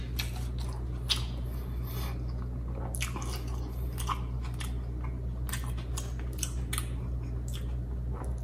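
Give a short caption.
Close-miked chewing of a McDonald's Prosperity burger: a steady run of small wet mouth clicks and smacks at an uneven pace.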